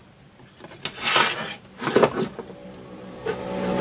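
Two brief rubbing, scraping noises from a TV circuit board being handled and turned over, then a steady hum that swells near the end.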